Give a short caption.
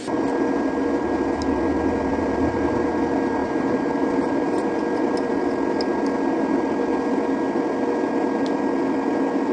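Jasic TIG 200 inverter welder running.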